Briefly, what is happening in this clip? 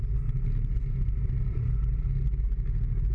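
Small motorcycle engine running steadily while riding through city traffic, with a heavy, constant low rumble.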